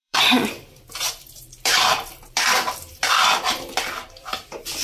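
Steel spoon scraping and knocking against the inside of a steel kadhai while stirring thick carrot halwa, in about five separate strokes roughly a second apart.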